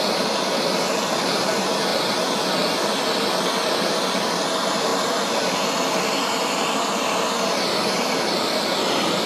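Handheld gas blowtorch on a yellow MAP-Plus cylinder burning with a steady hissing roar, its tone wavering slightly as the flame is swept back and forth.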